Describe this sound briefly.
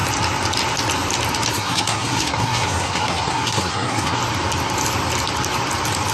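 French bulldog puppies lapping and smacking wet puppy mush from a plastic tray: a continuous run of small, irregular wet clicks, over a steady low hum.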